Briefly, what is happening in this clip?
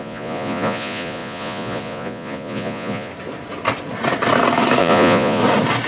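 Fingers scraping, picking and pulling at a tightly sealed cardboard package that will not open. There are scattered taps and clicks.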